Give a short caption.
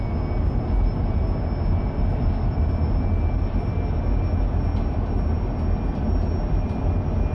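Mercedes-Benz eCitaro electric bus heard from inside the cabin: a high electric motor whine, in two pitches, rising slowly as the bus picks up speed, over a steady low road rumble.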